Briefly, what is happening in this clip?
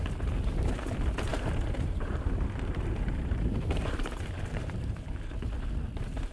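Wind rushing over the camera microphone as a Giant Trance Advanced full-suspension mountain bike descends a dirt trail, with tyre rumble and frequent knocks and rattles from the bike over bumps.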